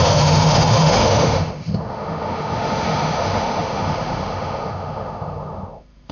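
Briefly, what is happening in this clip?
American alligator hissing.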